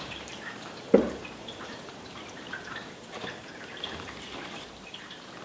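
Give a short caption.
Scattered knocks and clunks of a vase and window being handled at a window sill.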